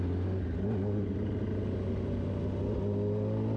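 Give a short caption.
Sport motorcycle engine running at road speed. Its pitch holds steady.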